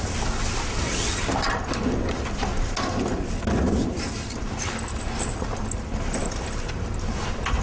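Footsteps along a hallway with scattered knocks and bumps, the loudest a single thump about three and a half seconds in, over a steady low hum.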